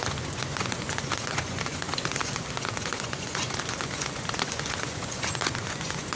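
Light rain: scattered raindrops ticking irregularly on nearby surfaces, over a faint steady outdoor hiss.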